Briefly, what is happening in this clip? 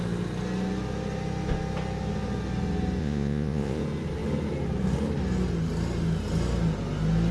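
Mitsubishi Lancer Evolution VIII's turbocharged 4G63 four-cylinder engine running at low revs as the car creeps forward, growing louder as it pulls up close.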